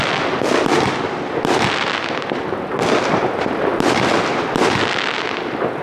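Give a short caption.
Fireworks going off in a long, dense barrage.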